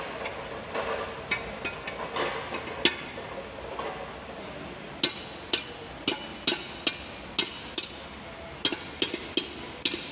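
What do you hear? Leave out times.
Steel axle parts clinking and knocking as they are handled.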